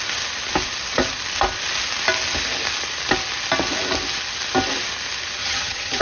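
Fried rice sizzling in a nonstick frying pan as a wooden spatula stirs and tosses it, the spatula knocking against the pan at irregular moments, the loudest about one and a half seconds in.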